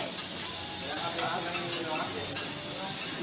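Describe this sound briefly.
Diced beef sizzling in its sauce on a steel teppanyaki griddle, with a chef's metal spatulas scraping and tapping against the plate as he stirs it. Voices can be heard in the background.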